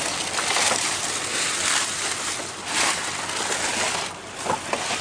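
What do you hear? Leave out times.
Trash rustling and crunching as it is dug through in a dumpster, in irregular bursts: plastic bags, paper and cardboard shifted and crushed by hand.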